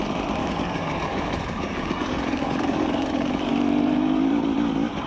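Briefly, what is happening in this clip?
Husqvarna TE300i two-stroke enduro engine under way on a dirt trail, its revs rising and falling with the throttle and dropping briefly several times as the throttle is rolled off.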